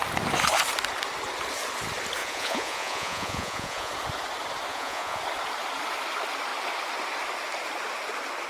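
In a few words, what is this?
stream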